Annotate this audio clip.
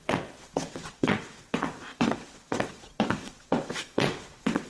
Sound effects > Human sounds and actions
footsteps, fast walk, hardwood01
Recorded with rode nt1
foley, footsteps, hardwood, nt1, Recorded, rode, walk, walking